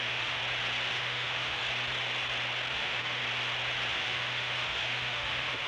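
Radio frequency hiss from a keyed transmitter carrying no voice, a steady rushing noise over a low hum that cuts off near the end. It is an open carrier with no voice modulation, the keying heard without any words.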